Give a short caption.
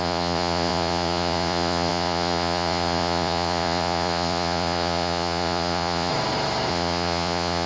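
Cincinnati Lamb FTV5 five-axis milling machine running as its swivelling spindle head traverses: a steady mechanical hum with a constant high whine and a lower steady tone.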